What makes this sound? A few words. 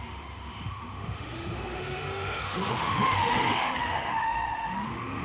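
pickup truck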